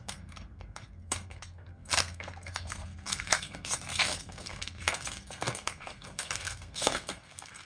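Foil wrapper of a Pokémon TCG booster pack crinkling and tearing as it is opened by hand, with irregular crackles throughout.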